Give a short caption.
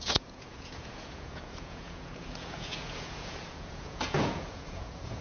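Handling noises at a compact kitchen unit.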